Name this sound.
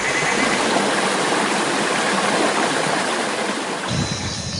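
waterfall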